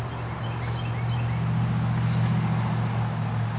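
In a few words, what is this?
hum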